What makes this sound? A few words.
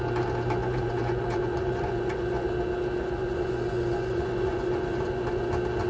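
drill press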